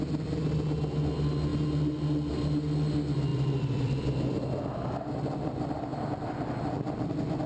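Quadcopter's electric motors and propellers, heard from the camera on board, humming steadily in flight. The pitch dips slightly about halfway through, and rushing wind noise grows in the second half as it flies fast.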